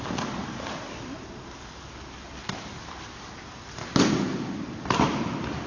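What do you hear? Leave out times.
Aikido breakfalls.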